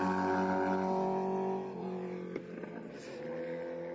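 Motorcycles passing on a road, their engines running loud with a steady note that drops in pitch about a second in and again near two seconds, then fades.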